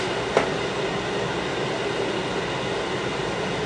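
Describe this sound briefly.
Steady mechanical hum in the kitchen.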